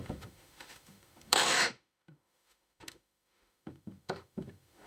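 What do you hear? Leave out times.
Wooden boards being pried off a shed wall with a crowbar: a series of loud wooden thunks and knocks at irregular intervals.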